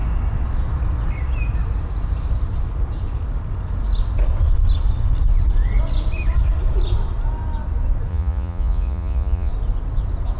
all the mornings of the ... - may 4 2013 sat
Maribor, Slovenia, 4 May 2013